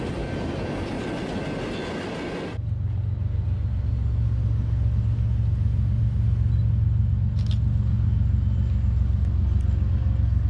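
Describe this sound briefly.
Diesel freight locomotive horns sounding in long chorded blasts, the last one dropping slightly in pitch as it passes, over the rumble of a moving train.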